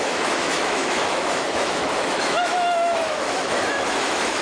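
Subway train passing along the platform at speed: a loud, steady rush and clatter of wheels and cars, with a brief high squeal about halfway through.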